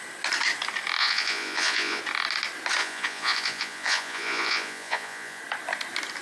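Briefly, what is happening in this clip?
Hot glue gun in use: its trigger and feed mechanism click and creak in a string of short bursts as glue is pushed onto a resin rose.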